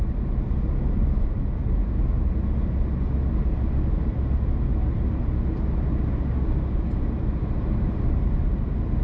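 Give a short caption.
A car driving along a road: a steady low rumble of tyre and engine noise with no changes.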